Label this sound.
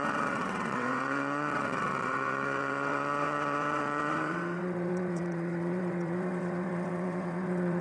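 snowmobile engine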